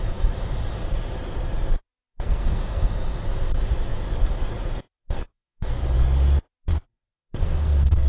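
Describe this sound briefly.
Pickup truck running and driving off, a noisy low rumble broken by several abrupt cuts to silence.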